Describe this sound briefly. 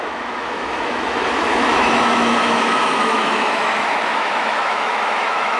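Russian-built DB 'Ludmilla' diesel locomotive (class 232 family) approaching and passing with a train of hopper wagons.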